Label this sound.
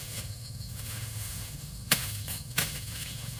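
knocks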